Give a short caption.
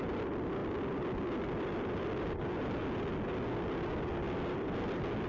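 Steady loud rushing of wind and motion noise on a moving onboard camera's microphone, with a constant low drone.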